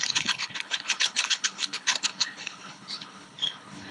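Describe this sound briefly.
Spark plug being unscrewed from the cylinder head with a T-handle spark plug socket and extension.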